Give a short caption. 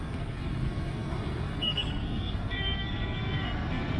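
Steady outdoor rumbling noise.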